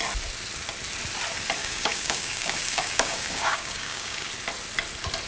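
Food sizzling in frying pans on a gas hob, a steady hiss with scattered light clicks and scrapes of a utensil against the pan as the chicken in tomato sauce is worked.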